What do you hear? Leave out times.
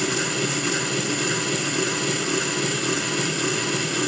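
Steady, dense droning noise from a microcassette recorder's tape playback fed through a delay pedal, the repeats piling into a continuous wash.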